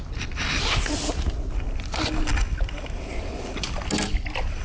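Close handling noise of fishing gear: rustling and scraping as a hand line and landing net are worked, with short sharp knocks about two seconds and four seconds in, over a low steady rumble.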